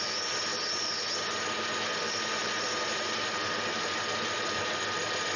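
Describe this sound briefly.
Metal lathe running with its chuck spinning and the tool cutting a small recess in the workpiece.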